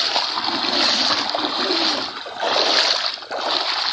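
Floodwater sloshing and splashing around a group of people wading through it, coming in uneven surges that drop away briefly a few times, with faint voices in the first half.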